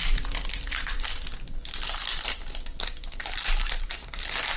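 Foil wrapper of a Pokémon card booster pack crinkling and tearing as it is ripped open by hand, in irregular crackles, the loudest just after the start and again a little past halfway.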